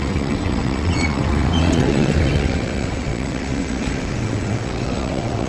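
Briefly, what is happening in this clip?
Street traffic at a city intersection: a steady low rumble of engines.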